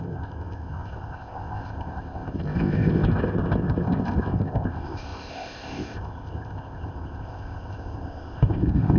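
Scuba regulator breathing heard underwater: a hissing inhalation about five seconds in, between two rumbling bursts of exhaled bubbles, one about two seconds in and one near the end. It cuts off suddenly at the very end.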